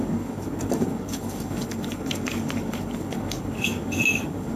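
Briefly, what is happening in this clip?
A glass nail polish bottle being handled and opened: small clicks and taps.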